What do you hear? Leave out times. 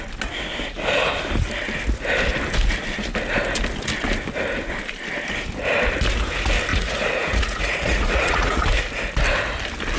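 Mountain bike rolling down a rough dirt trail: tyres running over dirt, roots and rocks, with a continuous irregular clatter of knocks and rattles from the bike.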